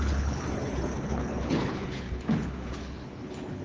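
Glass entrance door opening as someone passes through, with a low rumble and a couple of short knocks around the middle.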